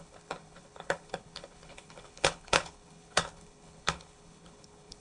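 Irregular sharp clicks and taps of hard plastic and metal during laptop reassembly, with four louder knocks between about two and four seconds in.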